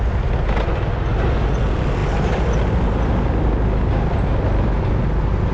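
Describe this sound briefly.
Steady rush of wind and road noise from riding along a city street in traffic.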